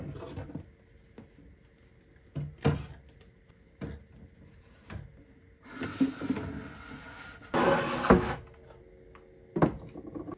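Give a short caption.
Plastic bottles and containers being set down and moved about on pine wooden shelving: scattered knocks and clunks.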